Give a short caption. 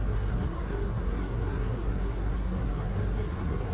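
Hughes 269 light piston helicopter in cruise flight, heard from inside its cockpit: the engine and rotors make a loud, steady drone, heaviest in the low end.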